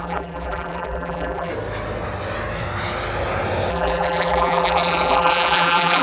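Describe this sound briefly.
Turbine engine of an Elite Aerosports Picaro model jet flying past, a jet rush that sweeps in pitch as it passes.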